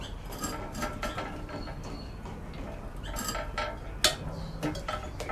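Thick copper wire being straightened by hand and fed into a manual wire stripper: light metallic clicks, knocks and rattles, with one sharper click a little past three and a half seconds in.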